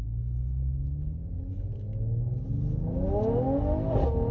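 The 2020 Mercedes-AMG GT53's turbocharged inline-six, heard inside the cabin, rumbling steadily and then accelerating hard with a rising engine note over the last couple of seconds. A short crackle cuts in near the end.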